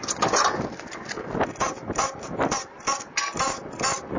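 Irregular metal ratcheting clicks from a hand-worked ratcheting tool at a trailer wheel being jacked up and taken off.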